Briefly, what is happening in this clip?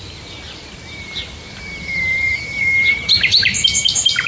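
Common nightingale singing in separate phrases of rapid repeated notes, trills and whistles, about five phrases with short pauses between. A steady low rumble of background noise runs underneath.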